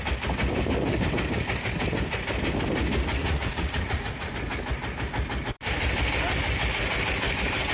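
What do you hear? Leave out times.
Fishing boat's engine running with a steady, rapid pulsing beat.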